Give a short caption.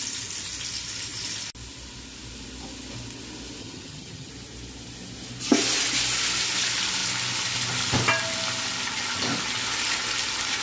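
Sliced onions sizzling in hot oil in an aluminium pot.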